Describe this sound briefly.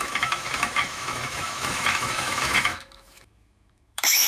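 Cordless drill boring through steel flat bar held in a vise.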